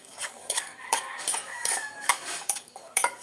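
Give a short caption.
Metal fork clinking and scraping against a ceramic bowl as noodles are twirled and scooped, in irregular clicks.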